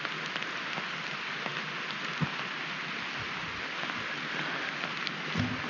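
Steady rain falling through the jungle at night, with scattered heavier drops ticking close by.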